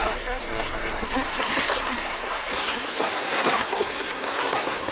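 Sea water splashing and sloshing around a man in the water and his log raft as he wades and heaves at it, with small irregular splashes throughout.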